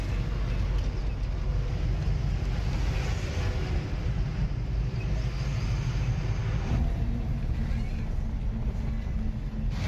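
Steady low engine and road rumble inside a moving truck's cab on a highway.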